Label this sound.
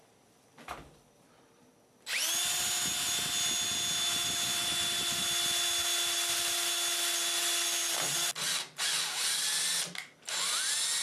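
power drill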